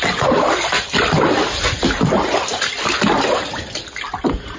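Footsteps splashing and sloshing through about five inches of standing water on a flooded cellar floor, an irregular run of wet steps that grows fainter towards the end.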